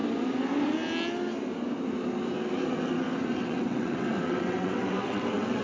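Several wingless sprint cars racing on a dirt oval, their engines running hard together. Overlapping engine notes rise and fall as the cars accelerate and lift through the laps.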